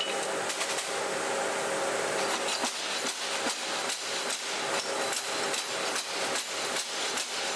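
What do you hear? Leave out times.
Hand hammer striking a red-hot carbon-steel carving-tool blade on an anvil to straighten it.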